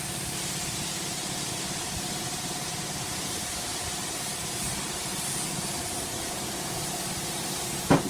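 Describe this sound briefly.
Steady hum of a feed pellet production line's machinery running.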